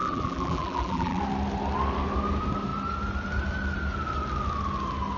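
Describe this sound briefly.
Emergency vehicle siren in a slow wail.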